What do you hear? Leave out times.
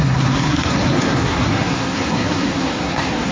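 Samosas frying in a pan of hot oil, with a light sizzle and a few sharp pops.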